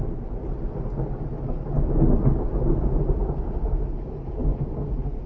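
Thunder rolling in: a deep rumble that swells in suddenly at the start, is loudest about one and a half to two and a half seconds in, and then slowly eases off.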